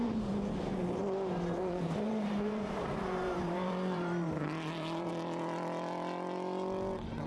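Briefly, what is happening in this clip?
Rally car engines revving hard as the cars pass on the stage, the engine note climbing and dropping again and again with the gear changes.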